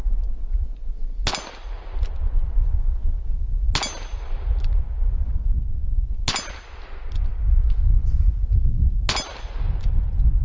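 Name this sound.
revolver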